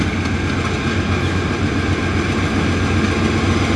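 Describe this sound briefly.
Diesel freight locomotives approaching at the head of a container train.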